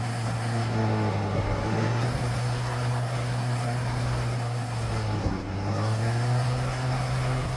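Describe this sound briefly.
CNC lathe turning parts.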